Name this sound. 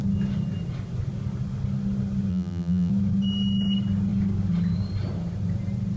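elevator motor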